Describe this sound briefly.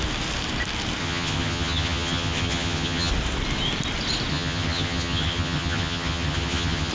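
Wood-fire embers crackling steadily under a spit-roast.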